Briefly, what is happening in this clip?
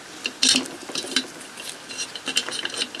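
Small metal clinks and clicks of nuts and a hand tool handled against a finned aluminium moped cylinder head while the nuts are fitted onto the head studs.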